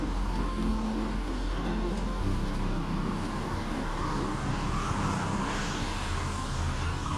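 Steady road traffic noise, with a motor vehicle's engine hum coming in about two and a half seconds in.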